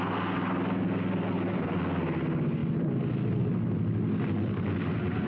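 F4U Corsair fighter's radial piston engine droning steadily as it comes in to land, with a slight drop in pitch about three seconds in.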